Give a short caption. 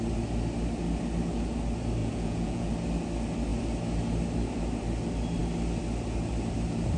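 E231 series 0 electric commuter train standing at the platform, its on-board equipment giving off a steady low hum with a few pitched tones.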